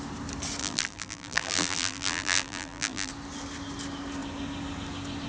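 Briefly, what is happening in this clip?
Paper pages of a cassette deck's instruction manual being handled and turned, with rustling and crinkling and three louder swishes as a page turns over. A steady low hum runs underneath.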